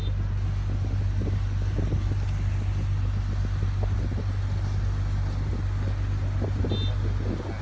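Small river ferry's engine running with a steady low drone.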